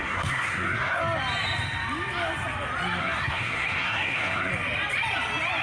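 A volleyball struck hard by hand on a serve, a single sharp slap about half a second in. Spectators and girls shout and chatter in a large gym throughout.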